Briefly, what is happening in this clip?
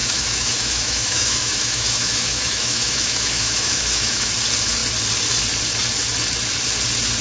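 Chicken pieces sizzling steadily as they fry in a pan under a glass lid.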